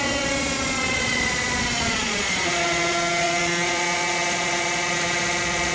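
High-revving two-stroke engine running hard on a water-brake dynamometer. Its pitch holds high, then falls about two seconds in and settles at a steady lower note, the revs dropping from about 13,000 to about 10,500 rpm under the brake's load.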